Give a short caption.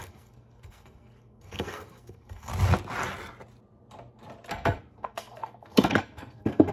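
Kitchen knife chopping crisp romaine lettuce on a cutting board.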